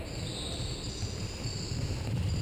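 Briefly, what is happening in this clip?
Futsal ball and players' feet on a wooden indoor court: scattered low thuds.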